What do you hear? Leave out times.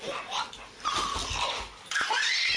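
A baby laughing hard in high-pitched, breathy bursts, three main fits of laughter with short pauses between.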